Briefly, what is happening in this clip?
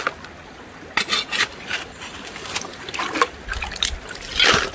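Short-handled shovel digging into wet creek gravel and rocks for gold panning.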